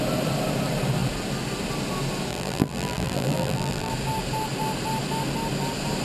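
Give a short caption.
Audio variometer in an ASH 25 glider cockpit beeping in quick succession, its pitch slowly rising and falling as the glider circles in a thermal, over a steady rush of airflow around the canopy.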